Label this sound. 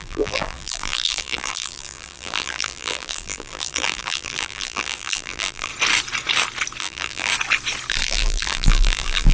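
eating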